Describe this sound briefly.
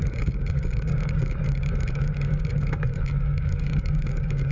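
Steady engine drone of the camera vehicle driving at speed, mixed with wind rush on the microphone.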